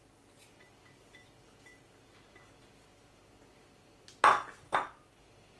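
Glassware knocking twice, about half a second apart near the end: a sharp clink of a glass mixing bowl being handled. Before that come faint light taps of a silicone spatula scraping powdered sugar out of the glass bowl.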